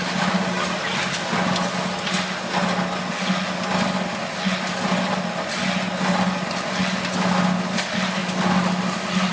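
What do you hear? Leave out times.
Electric concrete mixer running with a steady hum, with irregular scraping and slopping of wet concrete being worked by hand with a hoe.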